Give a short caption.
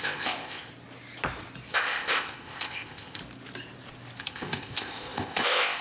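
Metal chopsticks and spoons clicking and clinking against stainless-steel rice bowls and dishes during a meal, with eating sounds. A steady low hum runs underneath.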